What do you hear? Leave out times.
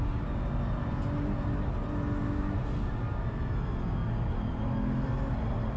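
Nissan GT-R R35's twin-turbo V6 pulling hard at track speed, heard from the passenger seat. The engine note climbs in pitch through each gear, drops suddenly at gear changes and eases off in places, over steady road noise.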